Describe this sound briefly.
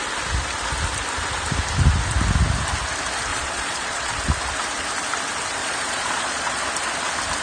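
Steady rain falling, an even hiss throughout. A few brief low rumbles and thumps come through it.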